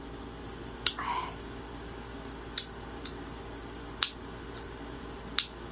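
Crisp crunches of unripe green mango being bitten and chewed close to the microphone: four sharp snaps about a second and a half apart, with fainter clicks between.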